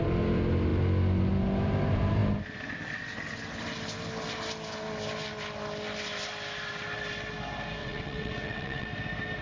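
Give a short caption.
1969 Camaro's twin-turbo LSX V8 running at full throttle on a half-mile pass.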